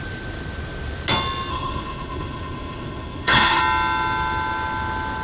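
A steel brush-cutter tipped saw blade, the Maruyama Ultra of SKS5 steel, is struck twice with a screwdriver handle about two seconds apart. Each strike gives a bell-like metallic ring, a high 'kaan', and the second is louder and rings on longer. The pitch of the ring is used as a test of the steel's hardness: the harder blade rings higher.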